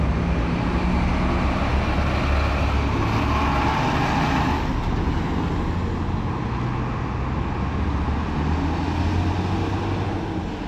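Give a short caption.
City street traffic with a large vehicle's engine running close by.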